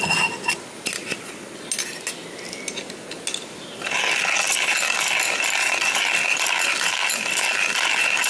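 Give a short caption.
Stainless steel hand-crank coffee grinder: a few light metal clicks.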